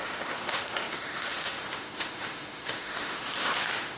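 Plastic bag of shredded cheese crinkling as it is tipped and shaken out by hand, a few scattered crackles with a longer rustle about three seconds in.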